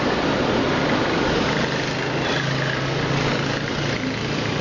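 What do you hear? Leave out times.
GE90 turbofan engines of a Boeing 777-300ER running as the airliner taxis close by.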